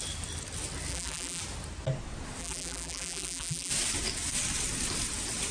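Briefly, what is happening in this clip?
Plastic needles of an artificial Christmas tree rustling in irregular swells as hands spread and fluff its branches, with scattered small clicks.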